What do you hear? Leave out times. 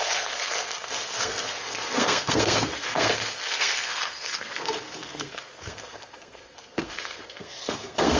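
Bubble wrap rustling and crinkling irregularly while a wrapped telescope tube is handled and lifted out of a cardboard box, with several sharp knocks and clicks.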